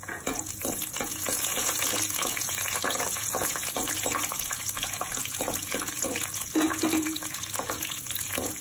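Cashew nuts sizzling as they fry in ghee in a kadai, a steady hiss with frequent clicks and scrapes of a metal slotted spatula stirring them against the pan; the loudest knock comes about six and a half seconds in.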